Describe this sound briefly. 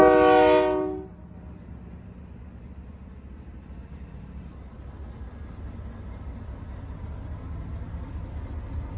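Freight train led by a GE diesel locomotive.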